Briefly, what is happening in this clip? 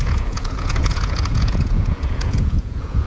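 Mountain bike riding down a dirt trail: wind buffeting the camera microphone with a heavy rumble, over tyre noise on loose dirt and a constant rattling and clicking from the bike over bumps.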